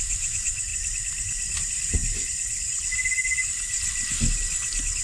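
Crickets and other night insects calling in a steady chorus: a fast pulsing trill with a high hiss above it. A few soft low thumps come in now and then.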